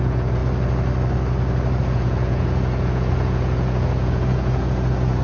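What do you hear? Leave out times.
Helicopter in flight heard from inside the cabin: a steady drone of rotor and engine, a low hum under an even hiss, with no change in pitch or level.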